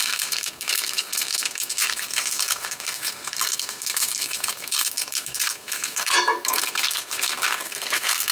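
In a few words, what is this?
wrapper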